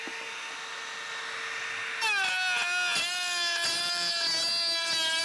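Milwaukee M18 compact router running at full speed with a steady high whine. About two seconds in, a board is fed into the bit: the pitch drops and the sound gets louder and rougher as the router cuts under load, taking off a lot of wood.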